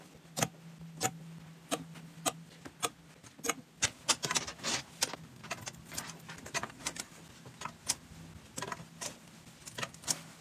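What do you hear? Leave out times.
Clothes hangers clicking and clacking against a metal closet rail as garments are hung up, many separate sharp clicks.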